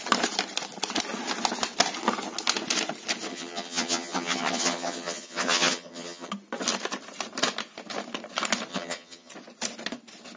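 A folded paper instruction leaflet being unfolded and handled, with quick dry rustling and crackling of paper that thins out near the end.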